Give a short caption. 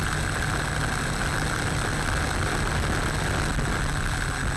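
The six motors and propellers of a Tarot Y550 hexacopter in flight, heard through the camera on the aircraft as a loud, steady drone.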